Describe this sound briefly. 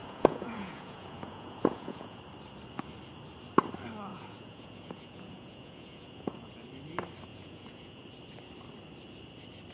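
Tennis ball struck by Head racquets and bouncing on a hard court.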